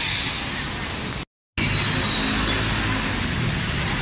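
Steady outdoor city street noise, a low rumble of distant traffic. It cuts out completely for a moment about one and a half seconds in, then comes back slightly louder.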